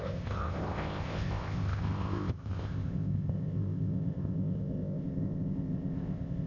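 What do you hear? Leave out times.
Several dirt-bike engines revving and passing, their pitch rising and falling as riders work the throttle through muddy woods trail.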